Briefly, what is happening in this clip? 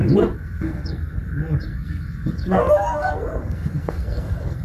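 Puppies yipping in short calls.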